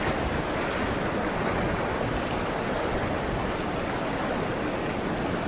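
Choppy sea washing with wind: a steady, even rush with no distinct events.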